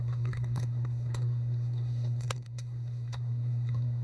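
Wasa rosemary crispbread crunching as it is bitten, chewed and snapped, a run of short sharp cracks, over a steady low hum that is the loudest thing throughout.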